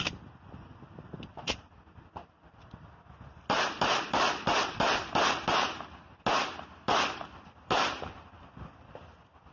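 Two metallic clicks as a Glock 44 .22 LR pistol is loaded, then a string of about eleven shots from it, fast at first and spacing out over the last three.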